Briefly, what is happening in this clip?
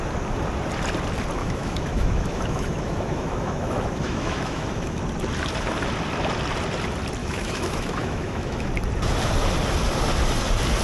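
Shallow seawater washing over sand and a rock shelf, with wind buffeting the microphone.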